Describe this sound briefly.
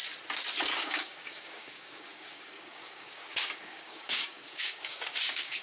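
Machete chopping and splitting green bamboo on a wooden log: irregular sharp chops, sometimes in quick runs, over a steady high buzz of insects.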